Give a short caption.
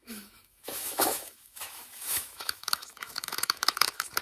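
Clear plastic packaging crinkling and tearing as it is opened and handled by hand, in irregular bursts with short pauses.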